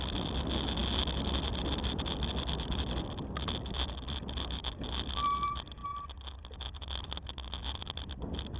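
Bicycle rolling over cobblestone paving, heard from a camera mounted on the bike: a continuous rattle of small knocks over a deep rumble, with wind on the microphone. The rumble eases about three seconds in. About five seconds in come two short high beeps.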